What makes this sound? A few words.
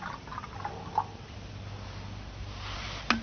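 pouring water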